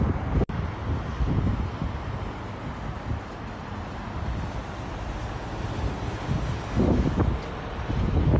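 Steady roar of freeway traffic, the tyres and engines of many passing cars and trucks, with wind buffeting the microphone in low gusts, strongest about six and a half seconds in. The sound drops out for an instant about half a second in.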